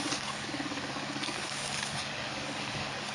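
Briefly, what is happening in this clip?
Guinea pig purring.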